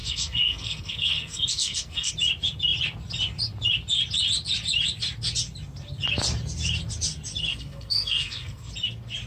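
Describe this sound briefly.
Canaries singing: a continuous stream of fast, high twittering trills and chirps.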